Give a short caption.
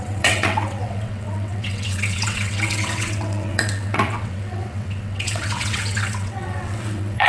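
Hot water sloshing and splashing in a frying pan as a plastic-wrapped PVC pipe is worked through it, with the crinkle of the plastic wrap. A couple of sharp knocks of the pipe or pan.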